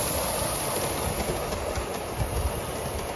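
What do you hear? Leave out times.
Gauge 1 model train running along an outdoor track, its wheels rolling on the rails in a continuous rumble.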